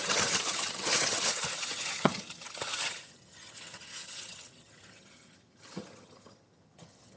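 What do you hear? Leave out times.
Cellophane wrapping on a cigarette carton crinkling and tearing as it is unwrapped by hand, in irregular crackles and small clicks.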